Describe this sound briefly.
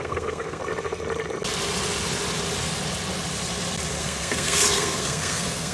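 Minced mutton and green peppers simmering in liquid in a pressure cooker.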